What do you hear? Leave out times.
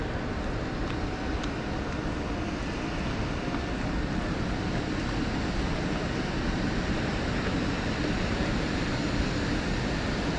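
Steady rushing noise of wind on the microphone and bicycle tyres rolling on a paved path during a ride.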